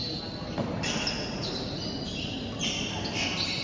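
Badminton doubles rally: court shoes squeaking again and again on the court floor, with sharp racket-on-shuttlecock hits and a low murmur from spectators beneath.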